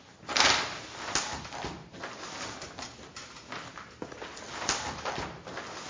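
A large sheet of paper-backed vinyl wrap film rustling and crackling as it is handled and spread over a truck hood, in uneven bursts, the loudest about half a second in.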